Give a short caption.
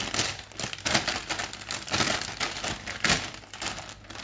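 Plastic snack packet crinkling and crackling as hands squeeze and open a bag of Uncle Chipps potato chips, with several short pauses.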